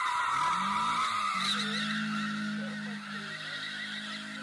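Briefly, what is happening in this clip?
FSO Polonez with a 1.4 16-valve engine revving up and down while its tyres squeal in long skids on concrete. There are two long bouts of squealing with the engine working hard, and a calmer stretch of engine revving between them.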